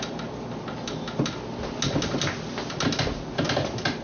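Irregular light clicks and knocks of metal kitchenware: a stand mixer's beater and stainless steel mixing bowl being handled as finished cookie dough is taken out.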